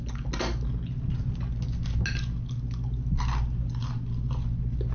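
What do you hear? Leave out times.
Close-up eating sounds of fried chicken eaten by hand: chewing with scattered crunches and wet mouth clicks.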